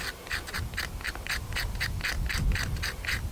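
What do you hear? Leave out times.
Knife scraping a stick of fatwood into fine shavings for fire-lighting tinder.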